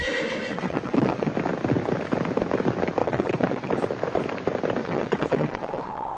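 A horse whinnies briefly, then galloping hoofbeats follow for several seconds, easing off near the end.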